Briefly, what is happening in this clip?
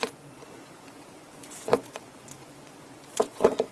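Hand-worked slime being squeezed, kneaded and pressed: irregular wet squishing with sharp clicks, pops and crackles.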